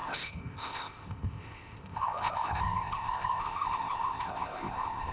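Spinning reel whining with a wavering pitch while a hooked fish is on the line, running steadily from a little over one and a half seconds in, after two short bursts of hiss near the start. Wind rumbles on the microphone underneath.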